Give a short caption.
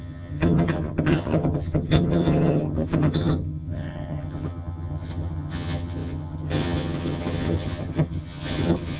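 Rummaging through wheelie bins: plastic rubbish bags rustling and crinkling, with glass bottles clinking and knocking together in many irregular strokes.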